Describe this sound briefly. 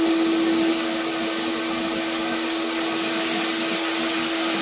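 Abrasive blast cabinet running: a steady hiss of the blast nozzle stripping paint from steel toy truck parts, over a steady hum.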